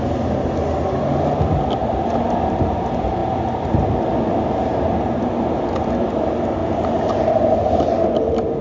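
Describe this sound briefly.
Car driving in city traffic.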